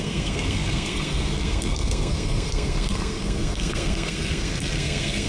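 Carbonated lemon chūhai pouring from a can into a plastic cup of ice: a steady splashing pour with many small crackles of fizz and ice.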